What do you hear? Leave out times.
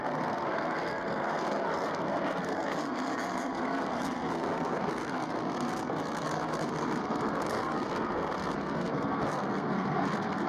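A B-1B Lancer's four General Electric F101 afterburning turbofans running at full afterburner through a takeoff roll and climb-out: loud, steady jet noise.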